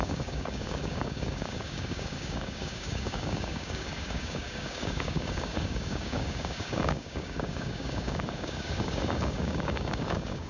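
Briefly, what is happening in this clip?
ET2 electric multiple unit gathering speed.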